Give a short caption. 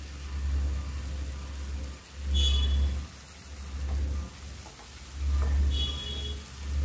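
Mushrooms and curry leaves frying in oil in a non-stick pan, stirred with a wooden spatula.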